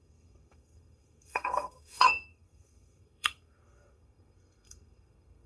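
A ceramic mug set down with a clink: two knocks about half a second apart, the second ringing briefly, then a light click about a second later.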